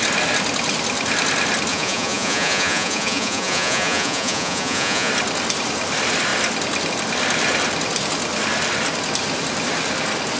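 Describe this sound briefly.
OPP film laminating machine with a chain-knife cutter running at production speed.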